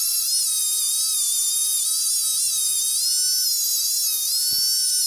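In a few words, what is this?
rotary tool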